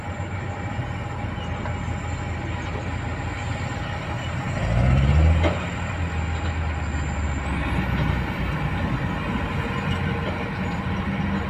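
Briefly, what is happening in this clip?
Kobelco hydraulic excavator's diesel engine running steadily at work, with sharp clanks of bucket on stone.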